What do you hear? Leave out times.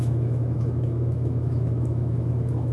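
A person eating broasted chicken: scattered short bites, chews and mouth clicks over a steady low hum.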